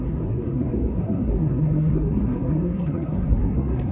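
Steady low rumble and hum inside the cabin of an Airbus A321 taxiing, its CFM56 engines at low thrust, with a few faint clicks near the end.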